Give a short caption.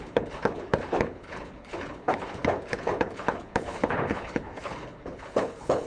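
Shoemaker's hammer driving bottoming nails through a leather midsole into a work boot.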